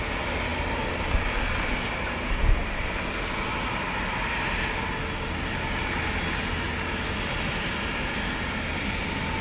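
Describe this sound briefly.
Airbus A350-900 taxiing: steady aircraft noise over a low rumble.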